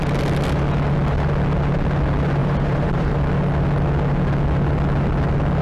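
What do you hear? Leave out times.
A 1930 Model A Ford's four-cylinder engine runs steadily at highway speed on a newly installed FSI distributor, with a constant low drone under heavy wind and road noise.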